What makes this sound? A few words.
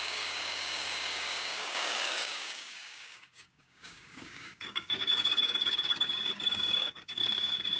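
jigsaw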